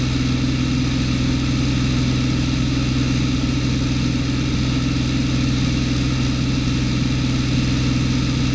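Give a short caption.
Cessna 210's six-cylinder piston engine and propeller droning steadily in flight, heard from inside the cabin.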